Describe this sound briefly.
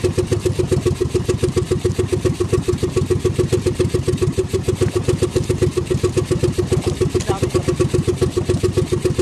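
Outrigger fishing boat's engine idling with a fast, even chugging.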